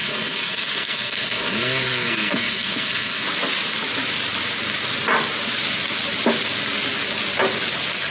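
Tater tots and burgers frying in bacon fat on a hot Blackstone flat-top griddle, with a steady sizzle. A metal spatula scrapes and clacks against the steel cooktop, with sharp clacks about five and seven and a half seconds in.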